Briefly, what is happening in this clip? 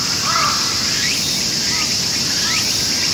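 Outdoor woodland ambience: a steady high insect drone with short bird calls chirping on and off throughout.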